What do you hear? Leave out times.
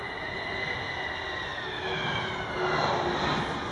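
Tupolev Tu-160 bomber's four NK-32 turbofan engines as the aircraft flies low past.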